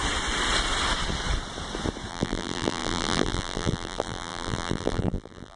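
Rainwater runoff rushing down flooded concrete steps and pavement, with scattered splashing from feet in the shallow water. It drops noticeably quieter about five seconds in.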